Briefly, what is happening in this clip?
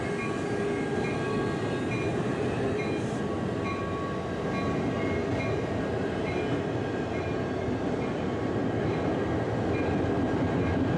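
Diesel freight locomotives passing close by: a lashup of CN EMD SD75Is and CSX GE units hauling loaded tank cars, engines running with a steady rumble.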